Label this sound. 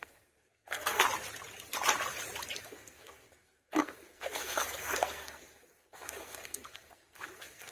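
water splashing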